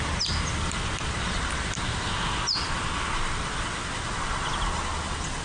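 Wild birds giving short, sharp, high chirps every second or so, a few with a quick downward slide, over a steady low background rumble.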